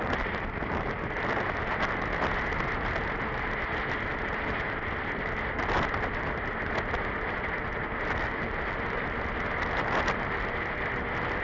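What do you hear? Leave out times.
Sportbike engine accelerating away from a stop.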